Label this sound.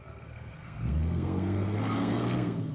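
diesel truck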